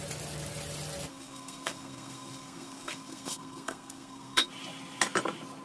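A steady hum cuts off about a second in. After it, a wooden spoon knocks and scrapes in a nonstick frying pan of meat and vegetables, and a metal pan lid clatters into place near the end.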